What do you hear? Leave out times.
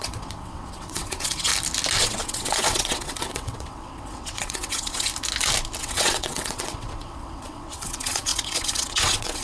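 Trading-card pack wrappers being torn open and crinkled one after another.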